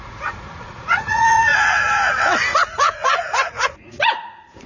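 Dogs vocalising: one long held call about a second in, then a quick run of short barks and yips, and another short yelp near the end.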